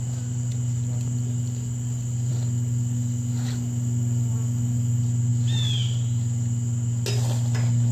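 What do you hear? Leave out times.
Steady high-pitched insect chorus over a steady low hum.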